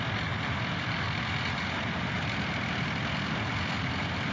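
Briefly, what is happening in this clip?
Heavy tracked military tractor driving off-road, its engine running under load with a steady, dense noise.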